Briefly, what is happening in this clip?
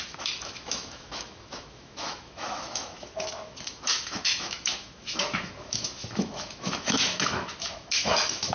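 Irish Setter pawing and scrabbling at a ball stuck under a cart: an irregular run of scratches and knocks, with brief whimpers now and then.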